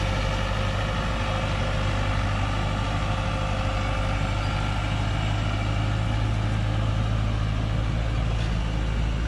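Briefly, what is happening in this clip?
Loaded logging truck's diesel engine running steadily at low speed as the truck crawls through mud, with a deep, even hum.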